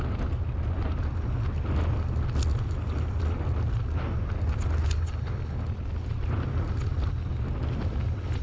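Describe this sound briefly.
Heavy wind rumble on a bike-mounted camera's microphone as a mountain bike descends fast over a dirt and leaf-covered forest trail, with tyre noise and scattered clicks and rattles from the bike over bumps.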